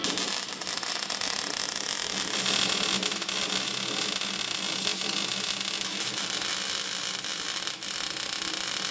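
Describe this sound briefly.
MIG welding arc crackling steadily.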